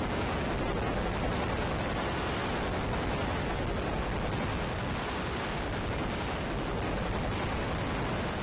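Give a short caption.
Extremely loud, heavily clipped and distorted audio held at full level throughout: a dense harsh noise across all pitches with no recognisable tune, a logo soundtrack overdriven far past its limit as an effect.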